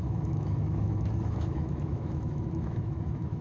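Cummins ISL9 diesel engine of a 2011 NABI 40-foot transit bus running, heard from on board the bus as a steady deep drone with a faint steady whine above it.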